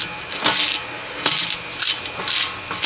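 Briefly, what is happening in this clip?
Irregular sharp metallic clicks and clinks, about nine or ten of them, as a loosened fan clutch is spun off the water pump shaft by hand and its metal parts knock together.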